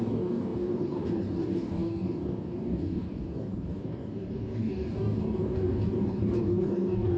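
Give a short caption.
Freight train of tank cars rolling past close by: a steady rumble of steel wheels on the rails, with a low hum running through it.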